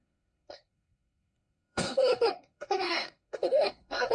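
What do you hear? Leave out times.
A young child laughing hard.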